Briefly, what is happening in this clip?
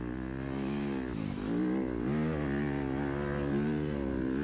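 2020 Yamaha YZ250FX's single-cylinder four-stroke engine revving up and down while being ridden, its pitch rising and falling repeatedly as the throttle opens and closes.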